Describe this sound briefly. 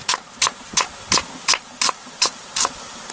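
Cleaver chopping shallots and red chillies on a wooden cutting board.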